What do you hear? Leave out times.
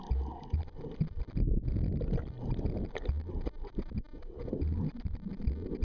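Muffled water noise and gurgling picked up by a camera held underwater: a steady low rumble with uneven low thumps and nothing clear above it.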